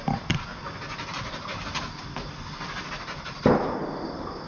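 Aussiedoodle puppy panting. A few short falling sounds come near the start, and a louder one about three and a half seconds in.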